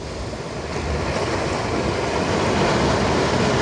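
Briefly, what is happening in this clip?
Small sea waves washing in onto a gravelly beach.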